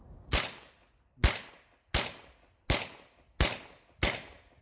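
Evanix semi-automatic air pistol firing six shots in quick succession, a sharp crack roughly every two-thirds of a second, each trailing off briefly.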